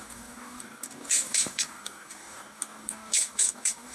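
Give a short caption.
Irregular clicks, taps and rustles of fingers moving on a fabric blanket right by the phone's microphone.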